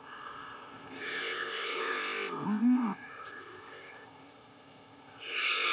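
Dairy cow mooing: a long moo that builds up and ends in a short, louder, lower note about two and a half seconds in, then a second loud moo starting near the end.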